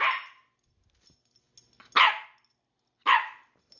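Yorkshire terrier barking: three short single barks, spaced a second or more apart.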